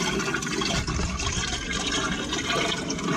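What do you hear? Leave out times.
Seawater running and sloshing in a boat's live bait tank.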